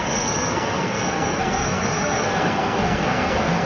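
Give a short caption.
E5 and E6 series Shinkansen coupled train rolling slowly into the platform, getting louder as it comes closer, with a whine that falls in pitch as it slows.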